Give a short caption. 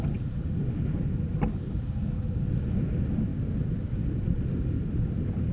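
Steady low rumble of wind on the microphone mixed with water rushing past the hull of a sailing yacht under sail, with a couple of small clicks.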